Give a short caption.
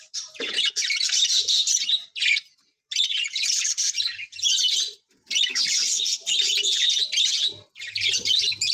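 A flock of budgerigars chattering and chirping.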